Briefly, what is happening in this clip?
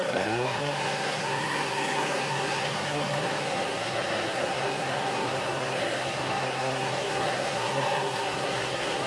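Stihl 044 two-stroke chainsaw cutting through a log under load.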